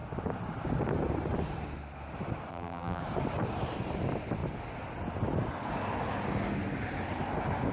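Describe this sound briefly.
Cars going by on a road, tyre and engine noise, mixed with wind buffeting the microphone.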